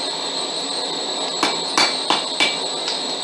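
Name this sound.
hammer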